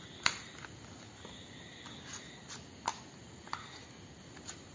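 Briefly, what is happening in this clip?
Plastic clicks of a Canon Speedlite 600EX II-RT flash head being tilted and swivelled by hand, snapping through its click-stops. The sharp clicks come irregularly.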